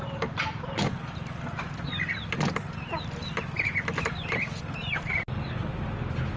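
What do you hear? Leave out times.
Yard chickens.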